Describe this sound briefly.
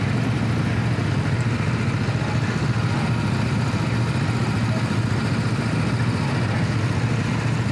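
Go-kart engines idling steadily in the pit lane, a continuous low drone.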